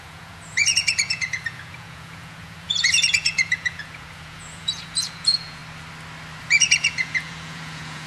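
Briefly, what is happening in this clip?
A pair of bald eagles calling.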